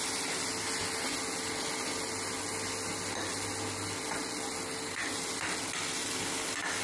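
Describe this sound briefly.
Tomato and pepper gravy sizzling in a kadai while a metal spoon stirs and scrapes against the pan, with scattered taps.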